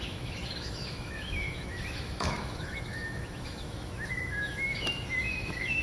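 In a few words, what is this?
throwing knife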